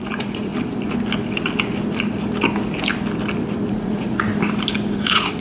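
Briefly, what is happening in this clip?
A person chewing and biting McDonald's chicken nuggets.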